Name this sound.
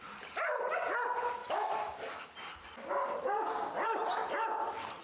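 dog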